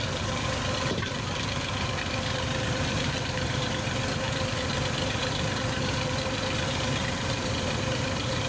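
Mustard-oil expeller machine running steadily while pressing seed: a constant mechanical drone with a steady whine.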